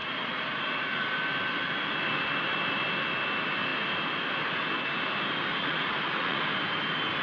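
Steam-plant machinery in an aircraft carrier's engine room, running with a steady roar and a few high, steady whining tones over it.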